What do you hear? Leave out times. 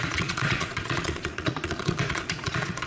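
Keychron K6 mechanical keyboard with Gateron Brown tactile switches being typed on fast and steadily, a run of key clacks broken by a few short pauses.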